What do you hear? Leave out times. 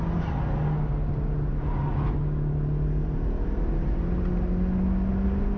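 Honda Civic Si's turbocharged 1.5-litre four-cylinder, fitted with a 27Won W2 turbo, heard from inside the cabin while being driven hard on track.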